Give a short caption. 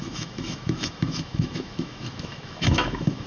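Small irregular metal clicks and rubbing as a round nut is turned by hand onto the threaded axle of a 1920s NSU bicycle hub.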